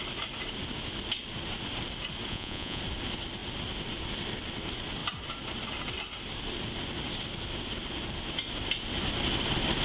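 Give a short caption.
Ground pork filling with Napa cabbage sizzling in a hot sauté pan on a gas range, over the steady rush of a commercial kitchen's burners and exhaust hood.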